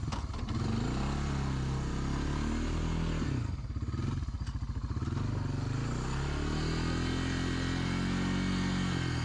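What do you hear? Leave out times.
1999 Honda FourTrax 300 ATV's single-cylinder four-stroke engine running as it is driven, its pitch rising and falling again and again as the throttle is opened and closed.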